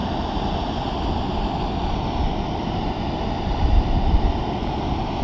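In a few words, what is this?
rushing water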